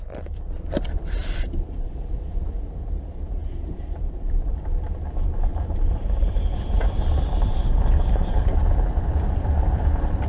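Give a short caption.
2018 Subaru Forester driving slowly over snow: a steady low rumble of engine and tyres.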